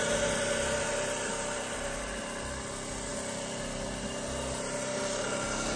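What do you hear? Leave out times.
Paragon PV32R marine transmission spinning on a test dyno, a steady mechanical whine and hum made of several held tones, its pump moving fluid through the test lines.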